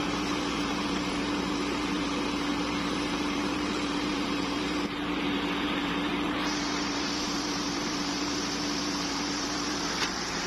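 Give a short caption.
Caterpillar E120B excavator's diesel engine running steadily under working load as the machine swings and digs.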